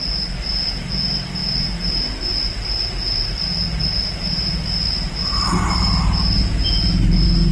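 A high-pitched chirping that pulses evenly, about twice a second, over a faint low hum.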